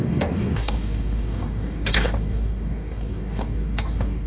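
Metal ladle clinking and scraping against a steel wok as it stirs live water snakes: a few sharp knocks, the loudest about two seconds in.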